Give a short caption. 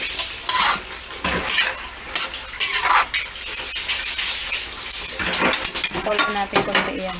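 Metal spatula stirring and scraping in a wok, with sharp knocks of metal on the pan scattered throughout, over a steady sizzle of bitter gourd sautéing in oil.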